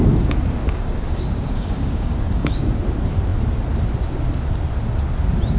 hohensaaten/oder: pine forest - the city, the country & me: squeaking pine tree
squeaking pine tree, wind, birds, pusher boat on the oder river getting closer
the city, the country & me: march 27, 2016
Bad Freienwalde (Oder), Germany, 27 March 2016